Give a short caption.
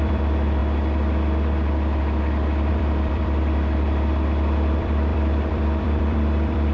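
Caterpillar C15 diesel of a Peterbilt 379 semi running steadily under way, heard from outside the cab beside the exhaust stack.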